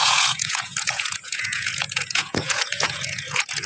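Packet chips being bitten and chewed close to the microphone: a run of short, crisp crunches, densest just at the start with the first bite.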